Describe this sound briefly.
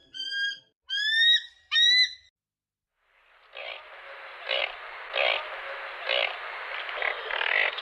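Frogs croaking: a dense chorus first.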